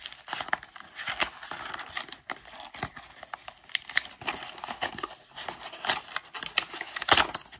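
Cardboard mystery box of trading cards being handled and pried at by hand: irregular crinkling, scraping and small taps of the cardboard as it resists opening, with a sharper knock about seven seconds in.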